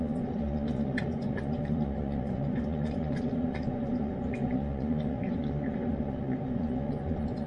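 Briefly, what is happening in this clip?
A cat eating wet pâté cat food from a hand-held bowl: many small wet licking and chewing clicks, scattered and irregular. Under them runs a steady low hum.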